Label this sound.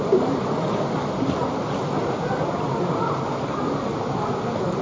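polar bear splash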